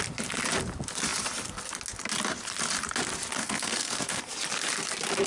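Plastic door membrane on a 2006 Ford Ranger's door being handled and peeled back from the door shell, crinkling and crackling in irregular bursts.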